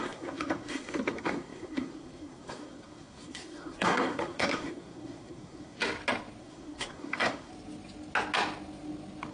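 Jars and bottles being set down on the plastic door shelves of a refrigerator: a run of sharp clicks and knocks, the loudest cluster about four seconds in, over a faint steady hum.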